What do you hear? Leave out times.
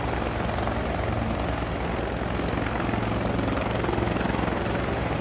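Steady helicopter rotor sound: a continuous whirring with a fast, even rhythmic chop that holds level throughout.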